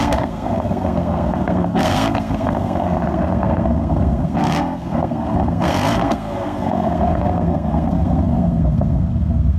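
Ford Mustang GT's 5.0 V8 through an aftermarket cat-back exhaust, blipped from idle: four quick revs in the first six seconds, each dropping back, then idling steadily.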